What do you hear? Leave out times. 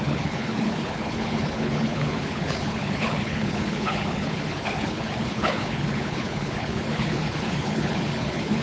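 Steady machinery hum with a hiss over it, the room tone of an aquarium hall from its water pumps and air handling.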